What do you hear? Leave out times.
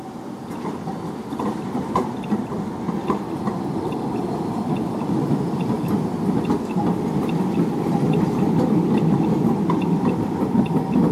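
Articulated low-floor tram passing close through a curve.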